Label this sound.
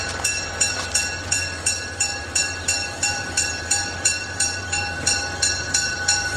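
train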